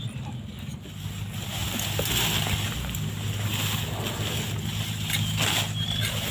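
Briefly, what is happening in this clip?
Machete blade scraping and tapping on thin bamboo sticks while they are whittled.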